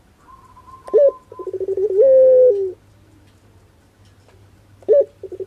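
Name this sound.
dove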